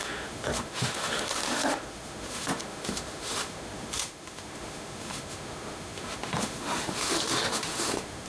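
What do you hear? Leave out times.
Wax-paper-wrapped trading card packs crinkling and tapping as they are lifted out of a cardboard display box and stacked on a wooden desk, with scattered sharp clicks.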